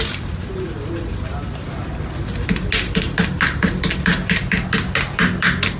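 Sticky slime, softened too much with toothpaste, clicking and smacking as it is pulled off the hands and out of a washbasin. Quick irregular clicks, several a second, start about two and a half seconds in.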